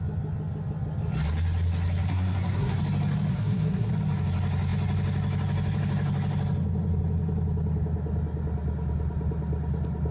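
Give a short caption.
Engine of a 1955 Chevy panel truck running through open headers, heard from inside the cab as the truck pulls away.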